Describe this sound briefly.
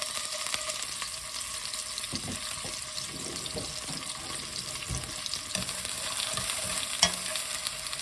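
Salmon fillet sizzling in hot oil in a nonstick frying pan, with scattered crackles and pops.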